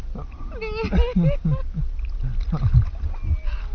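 Excited laughter and voices at the sea surface, high-pitched in places, over a steady low rumble of waves and wind on the camera microphone.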